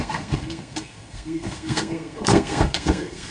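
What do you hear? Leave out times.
Handling of a sneaker box and unwrapping a shoe: scattered clicks and rustling of plastic and paper wrapping.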